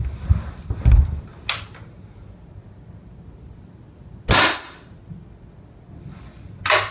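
A Daisy Powerline 880 multi-pump pneumatic air rifle, pumped ten times, fires a single sharp shot about four and a half seconds in. Handling knocks and a click come before it, and another sharp click follows near the end.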